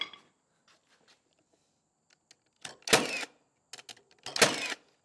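Framing nail gun firing twice, driving two ring-shank nails into a built-up wooden header, the shots about a second and a half apart, with a few light clicks of the tool being handled.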